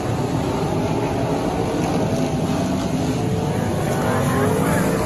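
Several dirt-track limited modified race cars with V8 engines running around the oval, their engine notes overlapping in a steady drone. About four and a half seconds in, one car passes close and its engine swells louder, then eases off.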